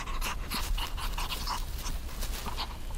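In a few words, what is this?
dog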